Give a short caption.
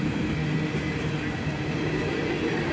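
Freight train passing close by: steel wheels of coal hopper cars rumbling and clacking over the rails.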